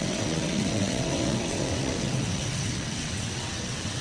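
A steady low motor hum with a faint high-pitched tone above it.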